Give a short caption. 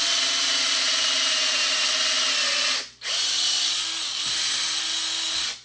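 Craftsman cordless drill boring a hole into an engine block through a drill-fixture bushing, run at low speed with a little cutting oil; its whine sags slightly in pitch under load.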